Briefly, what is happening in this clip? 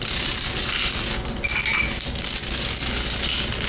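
A chain of dominoes toppling one after another onto a wooden floor.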